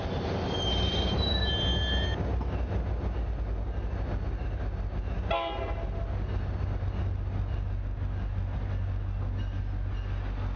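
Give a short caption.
NJ Transit diesel-hauled commuter trains passing close by a platform: coaches rolling on steel rails with a loud, steady rumble and brief high wheel squeals. A GP40PH-2 diesel locomotive's engine drones low under it as the locomotive approaches on the next track.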